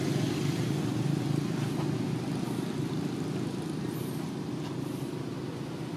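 Steady low rumble of a running motor, easing off slightly toward the end.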